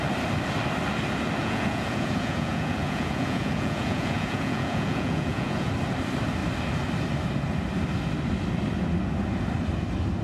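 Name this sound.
jet engine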